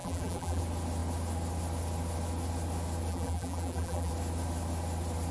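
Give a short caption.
Maan soybean thresher running steadily while threshing, with a loud constant drone.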